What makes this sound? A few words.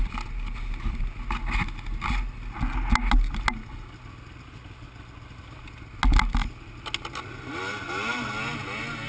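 snowmobile engine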